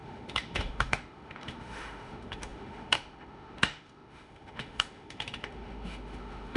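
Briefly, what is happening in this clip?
Felt-tip marker scratching on foam board.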